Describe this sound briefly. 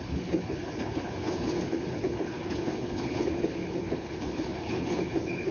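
Trenitalia Intercity passenger train running past the platform.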